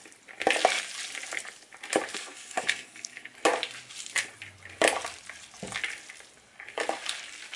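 Hands tossing shredded cabbage salad, dressed with olive oil and lemon juice, in a large bowl. The cabbage rustles and crunches in short bursts, about once a second.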